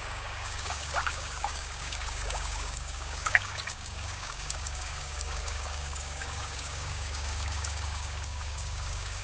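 Water trickling and pouring, with a few raindrops plinking one by one onto still water, over a steady low rumble.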